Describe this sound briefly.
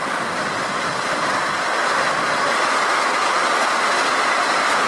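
DD51 twin-engine diesel-hydraulic locomotive running, its noise swelling and easing.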